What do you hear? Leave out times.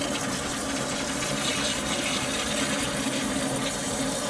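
Grey drain water gushing out of an inlet pipe and splashing into the pooled water of a concrete drain inspection chamber, foaming as it falls: the drain running freely again now that the blockage is cleared.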